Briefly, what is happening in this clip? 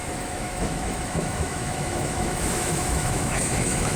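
JR East 701 series four-car electric train approaching and passing over a level crossing.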